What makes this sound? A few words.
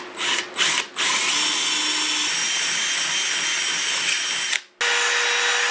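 router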